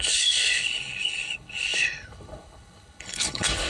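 Two soft breathy hisses of a person's breath close to the microphone, the first right after the speech stops and the second about two seconds in. Dead silence follows, then a few faint clicks near the end.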